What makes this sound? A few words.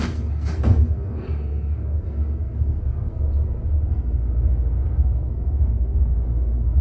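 elevator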